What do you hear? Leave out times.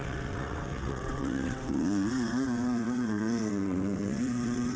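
Enduro dirt bike engine running hard at speed on gravel, heard over heavy wind rumble.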